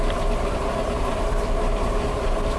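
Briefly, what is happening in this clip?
Steady hum of reef aquarium equipment, pumps running and water circulating, with a couple of faint clicks.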